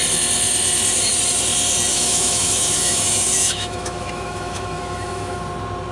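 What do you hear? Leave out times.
Mini lathe running while a 1/8-inch parting tool cuts into a spinning spalted maple bangle blank: a steady motor hum under the hiss of shavings being cut.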